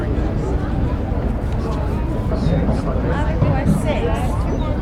neoscenes: pancake breakfast cleaning up